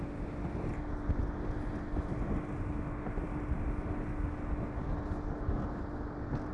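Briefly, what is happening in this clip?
Mercury 150 V6 two-stroke outboard driving a bass boat at a steady cruising speed: one constant engine note that holds its pitch, over heavy wind rumble on the microphone.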